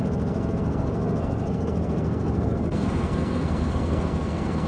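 Helicopter running steadily, a constant drone from its engine and rotor. About three seconds in, the sound changes abruptly and a thin, steady high whine joins it.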